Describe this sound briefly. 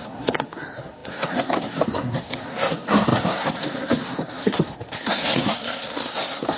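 Handling noise from a long cardboard box and the plastic-wrapped part inside it: irregular rustling, crinkling and scraping with many sharp clicks and knocks as the wrapped part is slid out of the box.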